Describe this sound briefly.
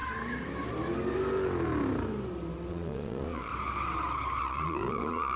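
A car doing a long burnout.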